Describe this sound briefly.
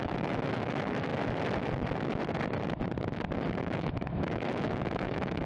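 Steady wind rush on the microphone of a Royal Enfield Meteor 350 motorcycle moving at road speed, with the bike's running and road noise blended in as an even, unbroken roar.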